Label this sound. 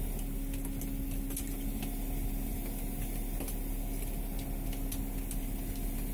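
boat engine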